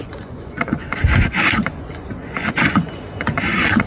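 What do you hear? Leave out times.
Draw knife shaving the corners off a hard black locust peg blank clamped in a shave horse.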